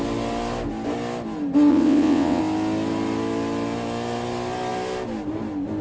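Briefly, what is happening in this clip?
Ferrari 250 GTO's 3.0-litre V12 pulling hard, heard from inside the cockpit, its pitch climbing steadily through each gear.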